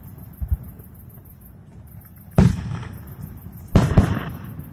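Fireworks display with aerial shells bursting. Two soft thuds come in the first second, then a loud bang about two and a half seconds in and two more bangs close together near four seconds, each trailing off in a rolling rumble.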